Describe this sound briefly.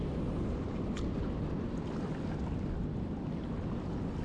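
Steady wind rushing on the microphone over small waves washing across shallow reef rocks.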